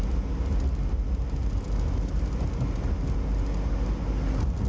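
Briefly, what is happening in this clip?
Steady road and engine noise inside a moving car's cabin, a low rumble with no distinct events.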